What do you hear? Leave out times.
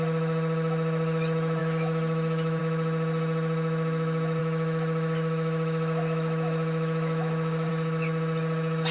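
Steady electrical hum made of several fixed tones, unchanging throughout.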